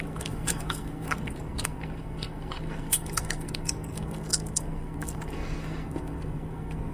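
Bubble gum being chewed and smacked with the mouth open: irregular wet clicks and smacks, a few to several a second.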